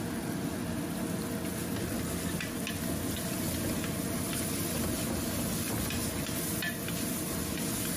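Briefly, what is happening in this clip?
Sliced onions sizzling as they fry in an aluminium pressure cooker, stirred with a wooden spoon that scrapes through them and knocks against the pot a few times.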